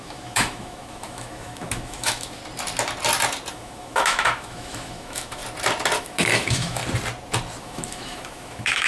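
Sharp, separate clicks and light scraping from a small screwdriver and fingers working on the plastic underside of a Dell Inspiron 15R laptop, prying out its rubber feet and taking out the screws beneath. Near the end comes a short rattle as small screws drop onto the table.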